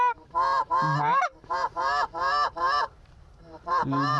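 Canada goose call blown in a quick run of loud honks and clucks, each note breaking sharply upward in pitch, calling to a bird overhead; the calling pauses about three seconds in, then starts again.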